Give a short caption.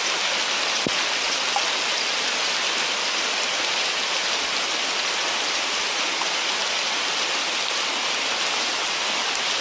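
Steady hiss of rain falling.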